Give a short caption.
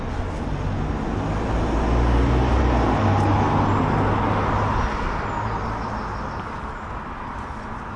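A motor vehicle passing by on the road.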